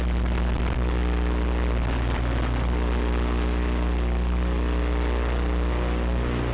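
Electric motors and propellers of an FPV aircraft in flight, a loud steady hum whose pitch shifts a little as the throttle changes.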